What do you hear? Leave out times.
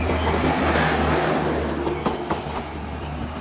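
Hazrat Nizamuddin–Ernakulam Duronto Express coaches passing close by, their wheels clattering rapidly over the rail joints.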